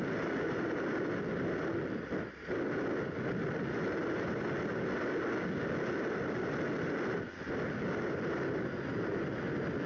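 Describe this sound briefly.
Onboard noise of a ParkZone Radian Pro electric RC glider in flight.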